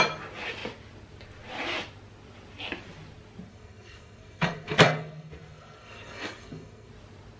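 Ceramic bowls clink and scrape as they are set on the tray of a combination microwave oven. About four and a half seconds in comes a loud double clunk, the oven door being shut.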